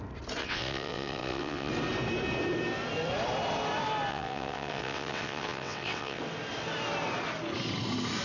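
Garbage truck engine running as the truck pulls away, its pitch rising and then falling around the middle, with a couple of knocks near the start.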